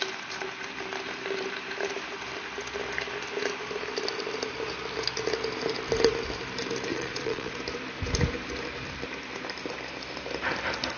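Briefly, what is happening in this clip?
Hot water being poured from a stainless steel kettle into a glass jug, a steady splashing stream whose pitch rises as the jug fills.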